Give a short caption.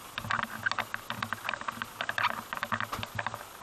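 Handling noise close to a camera microphone: rapid clicks, rattles and fabric rustling.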